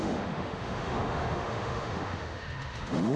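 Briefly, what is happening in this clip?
Yamaha YZ125 two-stroke single-cylinder motocross engine revving under hard riding, its pitch climbing and dropping in repeated bursts as the throttle is opened and closed, with the rush of wind and tyres between revs.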